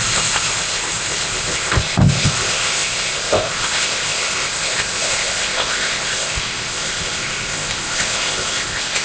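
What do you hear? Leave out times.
Dishes being washed by hand at a kitchen sink.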